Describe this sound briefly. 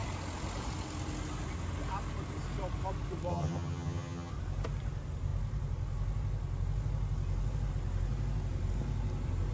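Engine of a vintage bus running slowly at walking pace close by, a steady low rumble, under the voices of people walking alongside.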